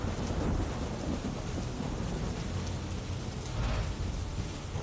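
Heavy rain pouring down, a dense steady hiss with a deep rumble underneath that swells briefly about four seconds in.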